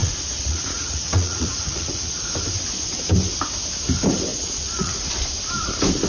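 Footsteps of people walking on wooden floorboards: soft, uneven thuds, the loudest about three seconds in. Faint calls near the end.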